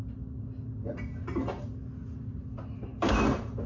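A few faint knocks and rustles of items being taken from a refrigerator, then the refrigerator door shutting with a short, loud thud about three seconds in.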